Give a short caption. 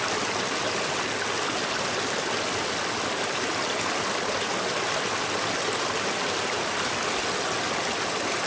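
Small forest brook spilling over a cascade between mossy boulders: a loud, steady rush of water close to the microphone.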